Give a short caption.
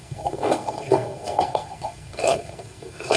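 Sticky pink slime being pulled and stretched out of a plastic tub, giving faint, irregular sticky clicks and crackles.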